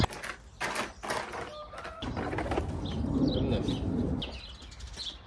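A few sharp clicks and knocks from hands working on car body and engine-bay parts, with birds chirping in the background.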